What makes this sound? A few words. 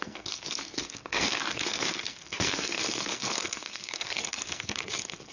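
plastic mailer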